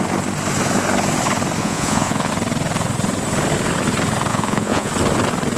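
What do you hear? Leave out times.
CH-53E Super Stallion heavy-lift helicopter hovering low, its three turboshaft engines and seven-blade main rotor running steadily, with a thin high whine over the rotor noise.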